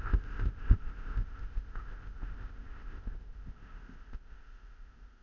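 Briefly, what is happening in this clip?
Scott Voltage FR30 mountain bike rolling down a gravel track, heard from a camera mounted on the rider: a dense low rumble of tyres on gravel with rapid rattling of the bike and wind on the microphone.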